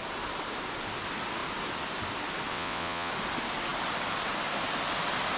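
Mountain stream rushing over rocks in small cascades: a steady, even rush of water.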